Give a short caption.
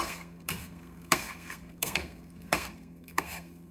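A spoon knocking and scraping in a metal pan as food in cream is stirred.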